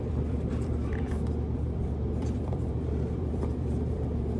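A steady low hum runs throughout, with a few faint clicks and scrapes of a stiff cardboard shaver box being pried open by hand.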